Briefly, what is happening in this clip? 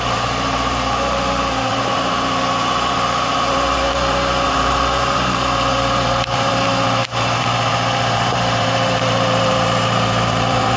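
Land Tamer amphibious tracked vehicle's engine running steadily as the vehicle drives, its note shifting slightly a few times.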